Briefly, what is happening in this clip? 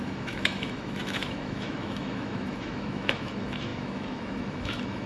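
Close-up eating sounds: crisp fried chicken being bitten and chewed, a handful of short sharp crunches scattered over a steady low hum.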